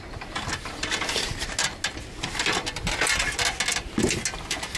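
Footsteps and scuffs on wooden scaffold boards, with irregular clicks and knocks and one louder thump about four seconds in.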